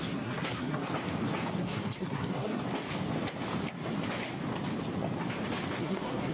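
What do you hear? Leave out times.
Dense, steady clatter of volcanic stones and gravel raining down on roofs and the ground during the eruption, over a continuous low rumble.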